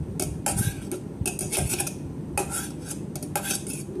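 A metal utensil scraping and clinking against the inside of a stainless-steel electric kettle, scooping out cooked Maggi noodles, in a string of short, irregular scrapes and clinks.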